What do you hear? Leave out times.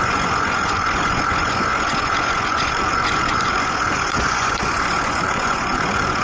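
Steady hum and rumble of a bicycle being ridden along a paved path, with a few sharp clicks or knocks, three in all, spread through the ride.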